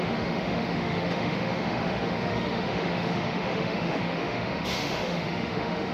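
Steady drone of diesel railway engines running, a low hum with a few steady tones that holds level throughout. A short hiss comes about four and a half seconds in.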